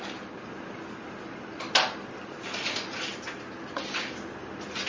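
Light clicks and taps of hands and a pin-bone tweezer working on a wooden cutting board while pulling pin bones from a raw salmon fillet, the sharpest tap about two seconds in. A faint steady hum runs underneath.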